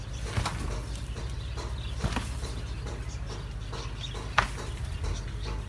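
Livestock shed ambience: a steady low hum with three sharp knocks, the loudest about four and a half seconds in, and faint bird chirps.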